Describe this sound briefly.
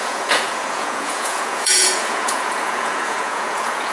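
A metal ladle knocking and clinking against glass bowls while water kimchi is ladled into a small glass dish: a few light knocks.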